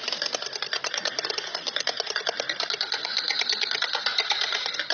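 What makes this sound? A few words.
rattle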